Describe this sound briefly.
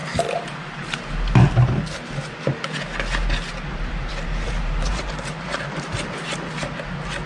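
A stick stirring fluffy slime mix (glue, shaving cream and saline solution) in a plastic tub: soft scraping and sticky squelching with many small clicks against the tub.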